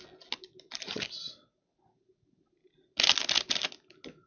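Foil trading-card pack wrapper crinkling as it is handled, in two short bursts, about a second in and again just past three seconds, with a few light clicks of cards being handled.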